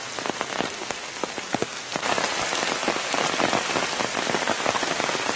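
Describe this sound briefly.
Rain falling on forest foliage.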